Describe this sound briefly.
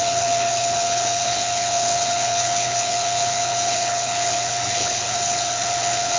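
CNC mini milling machine running an automatic drilling cycle.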